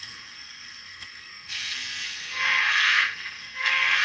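Sound decoder in an HO scale brass Santa Fe 4-6-4 steam locomotive model playing steam hiss through its small speaker: two bursts of hissing, the first about two seconds in lasting about a second and a half, the second starting near the end.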